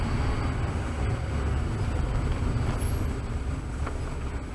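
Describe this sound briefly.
Steady engine and tyre noise of a car driving along a street at low speed, heard from inside the cabin through a dash cam.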